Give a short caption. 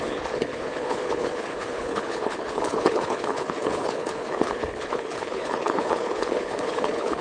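Steady crunching and rattling of movement over a rocky gravel road, with a steady hum underneath and many scattered sharp clicks from the stones.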